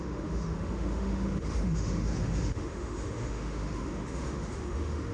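Steady low rumble of a running engine, with a faint hum.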